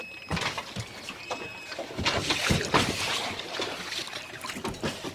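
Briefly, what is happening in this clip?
Irregular clunks and knocks of a small Tohatsu outboard motor being handled and fitted onto an inflatable dinghy's transom, with thumps of someone moving about in the dinghy.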